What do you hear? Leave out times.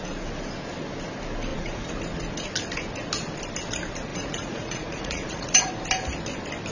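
Fork beating raw eggs in a bowl: a fast, steady clatter of the tines against the bowl, with a few louder clinks.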